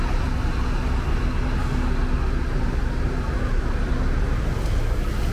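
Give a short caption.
Diesel engines of intercity coaches running and manoeuvring across a bus terminal yard, a steady low rumble with a faint engine hum rising at times.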